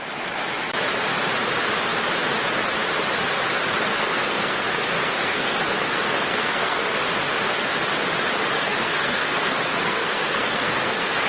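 Water rushing steadily over the low, stepped sandstone cascades of Archangel Falls, an even unbroken rush; it steps up a little about a second in.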